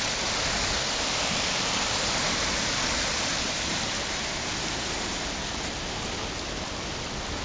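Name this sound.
rain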